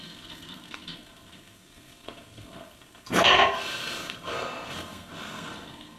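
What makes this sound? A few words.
water tap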